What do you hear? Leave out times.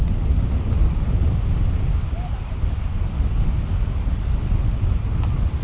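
Steady low rumble of wind buffeting the microphone on an open beach, with faint distant voices underneath.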